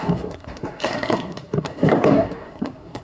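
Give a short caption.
Cardboard shipping box handled and opened by hand.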